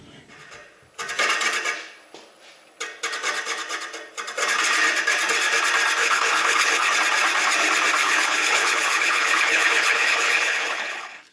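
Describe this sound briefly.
A turning gouge cutting a bowl blank spinning on a wood lathe.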